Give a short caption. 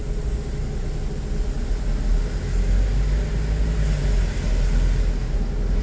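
A car driving on city streets: a steady low rumble of road and engine noise.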